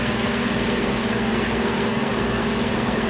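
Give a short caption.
Steady room noise: a low, even hum with a constant hiss, like a fan or appliance running.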